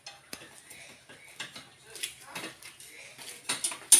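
Irregular light clicks and knocks of gear being handled and unfastened on a motorcycle's rear rack.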